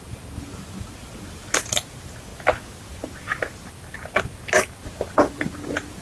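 A person chewing a bite of fig: faint, scattered mouth clicks and smacks, the loudest a little before four and a half seconds in.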